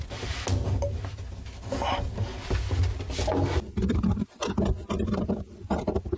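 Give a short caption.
Plastic slip nuts and drain pipe parts clicking and knocking irregularly as they are fitted and hand-tightened onto a bathroom sink drain and chrome U-pipe.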